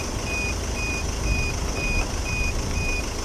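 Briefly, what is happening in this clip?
Iveco bus engine idling, a steady rumble.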